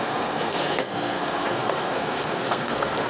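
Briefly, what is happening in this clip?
Espresso machine brewing a double shot, giving a steady hum.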